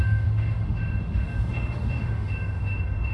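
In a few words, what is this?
train horn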